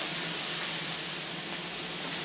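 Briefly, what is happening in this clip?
Chicken searing on a hot stovetop griddle: a steady, loud sizzling hiss of fat frying.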